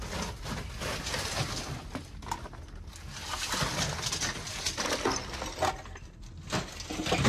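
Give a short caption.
Junk and building debris being shifted by hand: metal frames, boards and sheeting clattering and scraping.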